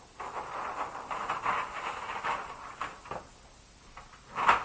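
Large flip-chart paper sheets rustling and crinkling as pages are lifted and turned over, with one sharper, louder slap of paper near the end.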